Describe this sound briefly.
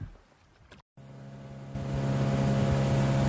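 Engine running at a steady speed.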